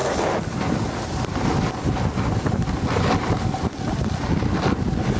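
Wind rushing over the microphone of a camera carried by a snowboarder riding downhill, with a low rumble and the hiss and scrape of the board sliding over the snow.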